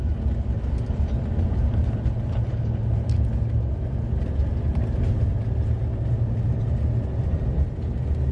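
Cabin noise inside a small passenger plane rolling along the taxiway: a steady, loud low rumble from the engines.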